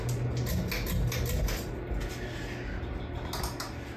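44-inch Hunter ceiling fan humming as it spins, with a run of sharp clicks and rattles as its pull chain is yanked; the hum fades out about one and a half seconds in, and a few more clicks come near the end.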